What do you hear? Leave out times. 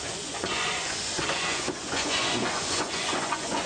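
LBSCR Stroudley Terrier 0-6-0 tank engine No. 8 'Freshwater' moving under steam.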